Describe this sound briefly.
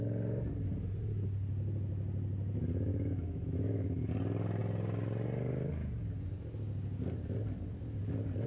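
Yamaha MT-series motorcycle engine, heard from the rider's position, accelerating in repeated bursts: its pitch climbs as the throttle opens.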